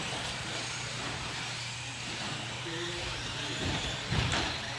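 RC cars racing on an indoor off-road track, a steady whir of motors and tyres on the turf, with a couple of low thumps about four seconds in.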